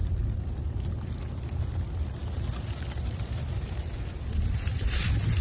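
Wind buffeting a phone microphone, a steady low rumble, with a brief louder hiss about five seconds in.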